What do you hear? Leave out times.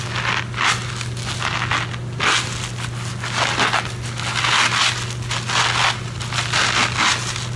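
A soap-soaked cellulose scrub sponge with a green scouring pad being squeezed and pulled apart by hand in thick dish-soap suds.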